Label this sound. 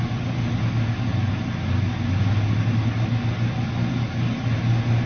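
hum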